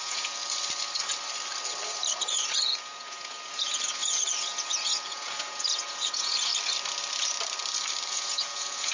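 Paper sheets crackling and rustling as they are pulled down off a glass case and crumpled, played fast-forward so it sounds high and squeaky, in continual quick bursts.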